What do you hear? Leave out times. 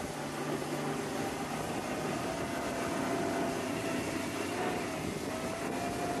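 Motorboat engine running under way while towing a tube, with rushing wake and wind noise.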